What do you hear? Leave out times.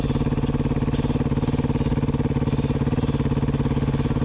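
Beta 500 RR single-cylinder four-stroke dirt bike idling steadily.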